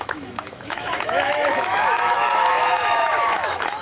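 A group of young boys cheering and shouting together, their many high voices rising about a second in and lasting until just before the end, with scattered hand clapping throughout.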